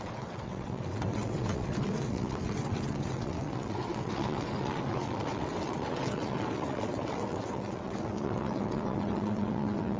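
A steady engine drone with a constant low hum, growing a little louder over the last few seconds, over a wash of outdoor noise.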